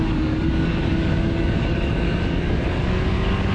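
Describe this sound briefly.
Motorcycle engine pulling away from a stop, its pitch climbing fast.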